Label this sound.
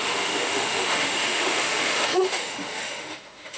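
model train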